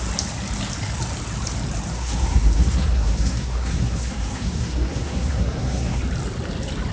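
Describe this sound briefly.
Rain falling on a lake's surface.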